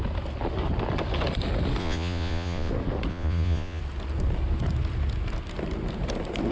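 Wind buffeting the camera's microphone, a steady low rumble, with scattered sharp clicks.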